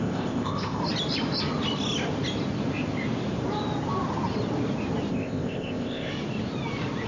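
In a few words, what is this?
bird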